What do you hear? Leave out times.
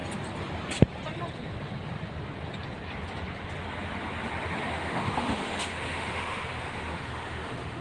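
Street traffic going by, with a steady wash of road noise.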